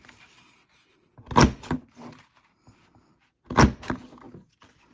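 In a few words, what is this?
paper punch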